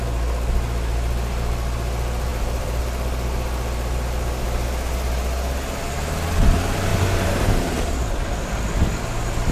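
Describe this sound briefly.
Jeep Cherokee XJ's engine running steadily under load as it climbs a dirt track.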